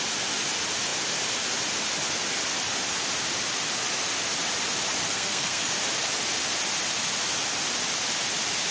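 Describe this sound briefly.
Water from an overflowing reservoir pouring down a concrete spillway wall and churning in the channel below: a steady, even rush of falling water.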